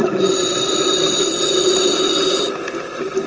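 Scuba diver breathing through a regulator, heard through the underwater camera housing: a low bubbling rush, with a steady hiss from about half a second in to two and a half seconds in.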